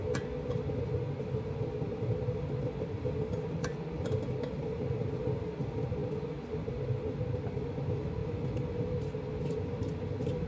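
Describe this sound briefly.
Steady low rumble and hum, with a few light knocks and scrapes of a wooden spoon stirring chicken curry in a stainless-steel pot.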